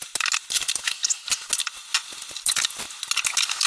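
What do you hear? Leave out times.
Handling noise from work on a plastic cooler: scattered clicks, taps and rustling as parts are fitted onto its lid.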